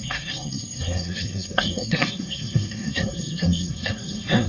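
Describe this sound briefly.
Night-time crickets, a steady high-pitched trill.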